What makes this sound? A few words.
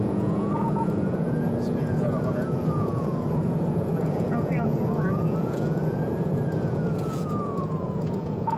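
police siren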